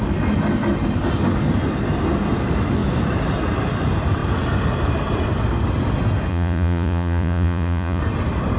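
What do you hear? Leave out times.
Freight train of double-stack intermodal well cars rolling over a grade crossing, wheels clacking on the rails in a steady run.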